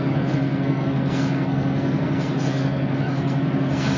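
Bus engine idling, heard from the driver's seat: a steady low hum, with a few brief soft hisses about one and a half and two and a half seconds in.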